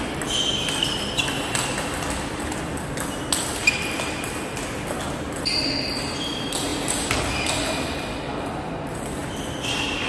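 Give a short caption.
Table tennis ball being struck back and forth in a rally: irregular clicks of the plastic ball off the bats and table, many with a short high ringing ping, over the steady background noise of a sports hall. A few single knocks stand out louder.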